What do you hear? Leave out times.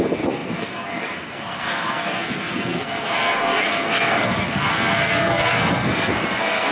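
Southwest Airlines Boeing 737's twin jet engines at takeoff power on the takeoff roll.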